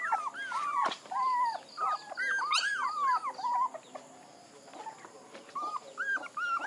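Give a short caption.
Young puppies whining and yelping.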